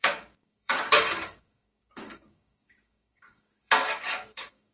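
A ladle clattering and scraping against a metal baking tray while tomato sauce is spread over its bottom, in four short clusters of knocks and scrapes.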